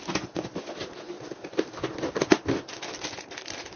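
Clear plastic bags crinkling and rustling as hands rummage through them in a plastic parts box, with irregular small clicks, a few louder ones about two and a half seconds in.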